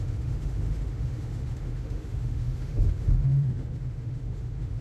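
Road noise inside a moving car on a wet road in heavy rain: a steady low rumble of engine and tyres, with a couple of louder low thumps about three seconds in.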